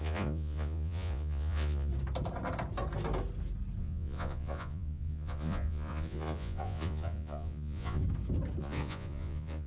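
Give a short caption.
Small clicks and rustles of a car's under-dash wiring and a test light being handled.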